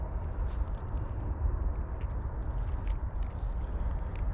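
Light, scattered clicks from a spinning reel and rod being handled while a fish is played on ultralight tackle, over a steady low rumble.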